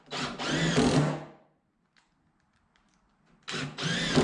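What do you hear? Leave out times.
Power drill driving screws into wooden boards, fastening braces into the top frame of a wooden hay feeder.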